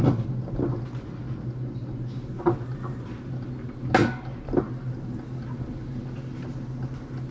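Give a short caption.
Wiegand alpine coaster sled being hauled up the lift section on its steel tube track: a steady low hum with irregular clacks and knocks from the sled's wheels and running gear.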